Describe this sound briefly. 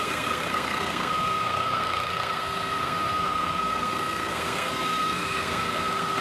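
Handheld percussion massage gun running steadily against a person's lower back, its motor giving a continuous high whine over a fast buzzing.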